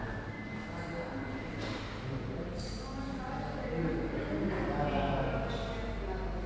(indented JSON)
{
  "title": "Carrer Mar, 12, 17497 Portbou, Girona, Spagna - PortBou Walk day2",
  "date": "2017-09-28 10:47:00",
  "description": "start at former Hotel Francia where Walter Benjamin suicided on September 26th 1940, staircases, Plaça Major, church (closed), station from the entry tunnel, station hall, on railways new and old, market, carre Escultor Mares, Career de La Barca.",
  "latitude": "42.43",
  "longitude": "3.16",
  "altitude": "7",
  "timezone": "Europe/Madrid"
}